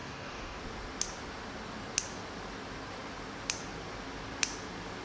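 Six light, sharp clicks at uneven intervals, roughly a second apart, over a steady faint hiss.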